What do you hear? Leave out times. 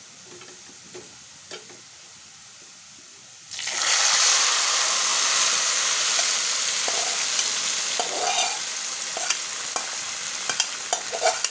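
Sliced onions and dried red chillies frying in oil in a wok, a low sizzle with a few spatula clicks.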